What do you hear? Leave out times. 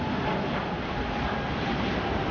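Boeing 777 freighter's twin GE90 turbofans at takeoff thrust, a loud steady roar as it climbs out just after lift-off, with a whining tone that slowly drops in pitch as the jet passes.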